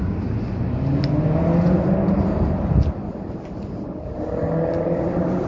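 A motor vehicle's engine speeding up on a city street, its note rising in pitch twice. There is a brief knock about two and a half seconds in.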